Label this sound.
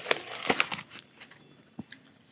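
paper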